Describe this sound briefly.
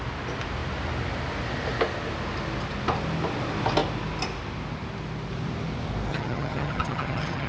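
A pneumatic impact wrench fires one short burst on a front strut-to-knuckle bolt. After it comes steady workshop background noise with a few light metallic clicks of tools being handled.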